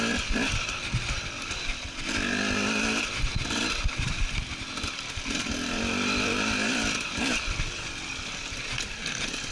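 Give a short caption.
KTM EXC enduro motorcycle being ridden hard, its engine revving up and dropping back again and again, with repeated knocks and clatter from the bike.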